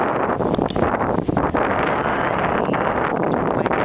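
Wind blowing across the camera's microphone: steady, loud wind noise, with a few brief clicks and dips in the first two seconds.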